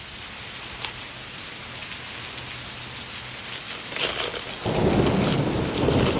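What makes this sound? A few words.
thunderstorm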